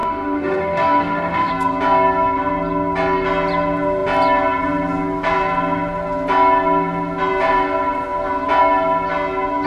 Bugården, Bergen, Norge - The Bells of Mariekirken
Went by the church and heard the bells loud and clear.
It was a beautiful sunny day, with almost no wind.
A lot of the locals and turist alike walking arround in the city.
Recorded with a Sony PCM D100 about 50 meters from the belltower.
sadly there is some traffic and other noice on the recording, but again, that is how it sounds in this spot.
Send me an email if you want it
Bergen, Norway